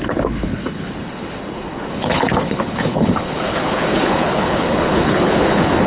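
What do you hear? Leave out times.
Surf and wind washing steadily over a rocky shore, with several sharp clacks of stones knocking together as rocks are carried across the cobbles.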